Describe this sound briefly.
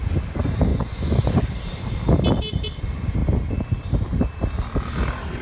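Wind rumbling on the microphone and road traffic noise from riding along a city road.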